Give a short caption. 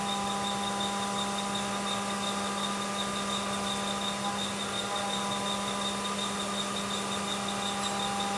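CNC vertical milling machine cutting a metal block under flood coolant: a steady whine made of several held tones, with the hiss of the coolant spray.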